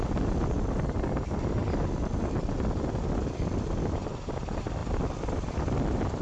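Steady, loud wind buffeting the microphone, a rumbling noise with no distinct calls or knocks.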